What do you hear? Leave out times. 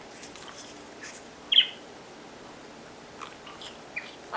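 Budgerigar giving short, sharp chirps with quiet gaps between, about seven in all.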